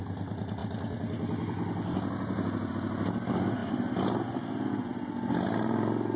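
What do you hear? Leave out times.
Golf cart's engine running as the cart is driven.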